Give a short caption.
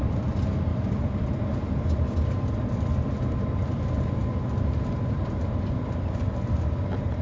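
The Caterpillar C13 diesel engine of an MCI D4500CL coach, heard from on board while the bus is under way.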